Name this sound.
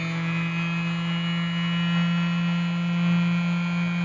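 disc sander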